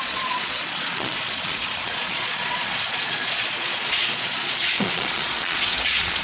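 Chicken pieces sizzling in sauce in a metal wok, a steady hiss. A high thin whine comes near the start and again about three and a half seconds in, and several sharp clicks come in the last two seconds.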